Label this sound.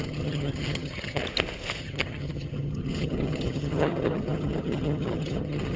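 wind noise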